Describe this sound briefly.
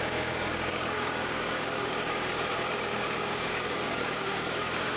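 Sonalika 750 tractor's diesel engine running steadily under load as it pulls a two-bottom mouldboard plough deep through the soil.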